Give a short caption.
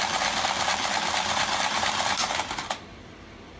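Tabletop mechanical horse racing game running: its motor drives a fast, steady rattling buzz through the plastic track.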